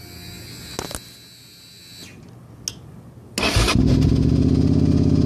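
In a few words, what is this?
motorcycle exhaust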